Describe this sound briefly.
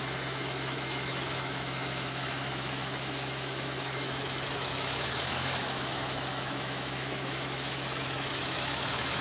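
Two diesel tractors, a John Deere and a Farmtrac 60, running hard under heavy load as they pull against each other. The engines make a loud, steady drone with no let-up.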